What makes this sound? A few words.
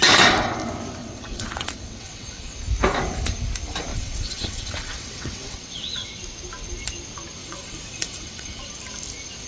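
outdoor cooking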